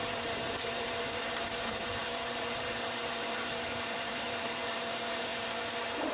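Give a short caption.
A steady machine hum and hiss, with light clicks and taps from plastic pipe fittings and a small can being handled.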